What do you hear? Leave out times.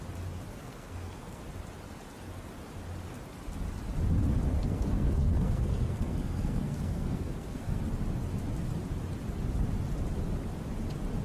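Steady rain with rolling thunder.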